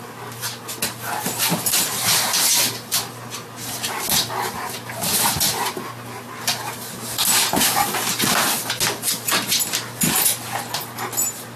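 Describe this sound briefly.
A Saint Bernard and a Great Pyrenees play-wrestling on a wooden floor: irregular scuffling and sharp clicks of paws and claws, mixed with the dogs' own vocal noises.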